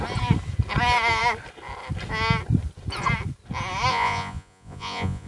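A young antelope bleating in distress in repeated wavering calls, each about half a second long, as African wild dogs tear at it.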